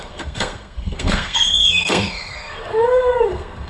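A front door's keypad deadbolt and handle being worked and the door opened: a series of sharp clicks and knocks in the first two seconds, with a brief high squeak around two seconds in. A short rising-and-falling vocal sound follows about three seconds in.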